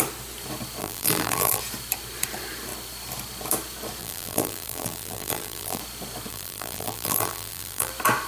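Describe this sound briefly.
Irregular small metallic clicks and ticks of a hook pick and tension wrench working the pins of a Eurospec lock cylinder.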